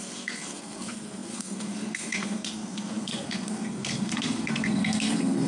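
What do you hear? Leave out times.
Mustard seeds popping and crackling in hot oil in a pan over a light sizzle.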